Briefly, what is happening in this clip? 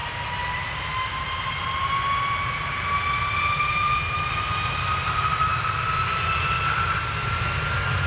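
Airplane engines at takeoff power.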